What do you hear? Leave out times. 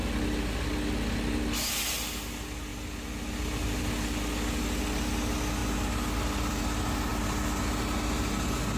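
Diesel engine of heavy construction machinery running steadily.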